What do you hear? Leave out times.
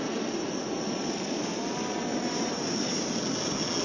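Quadcopter fishing drone's propellers whining, the pitch shifting and fading as it flies out over the water carrying the bait line, over a steady wash of surf and wind.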